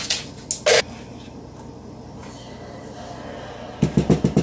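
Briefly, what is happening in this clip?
A spoon knocking against the rim of a pot while scooping muffin batter.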